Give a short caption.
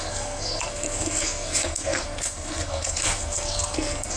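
Spoon scraping and crunching through thick powdery freezer frost, a dense, unbroken crackle of breaking ice crystals, over a faint steady hum.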